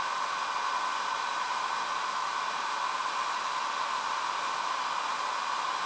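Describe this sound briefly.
Hair dryer switched on.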